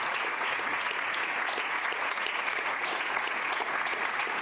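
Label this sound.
applause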